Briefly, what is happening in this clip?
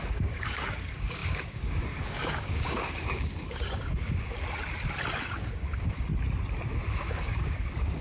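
Small waves lapping at a sandy shore, with wind buffeting the microphone in an uneven low rumble.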